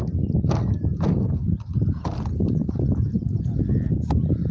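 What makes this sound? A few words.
voices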